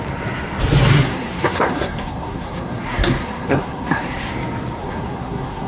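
Handling sounds of wooden strips, pegs and a plastic glue bottle on a workbench: a short rustle, a sharp click about one and a half seconds in, then a few light knocks.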